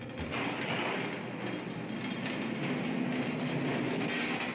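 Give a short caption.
Stainless-steel food trolley rolling over a tiled floor, its wheels and loaded shelves rattling steadily.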